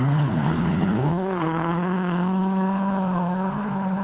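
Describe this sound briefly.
Ford Focus RS WRC rally car engine revving hard, its revs rising and falling again and again as it is driven round the stage. The sound cuts out for an instant several times where short clips are joined.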